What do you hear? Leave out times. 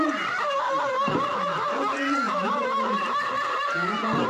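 Several people laughing and chattering, a steady mass of overlapping voices.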